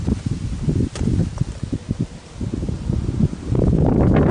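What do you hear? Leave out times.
Wind rumbling and buffeting on the camera microphone, with rustling handling noise.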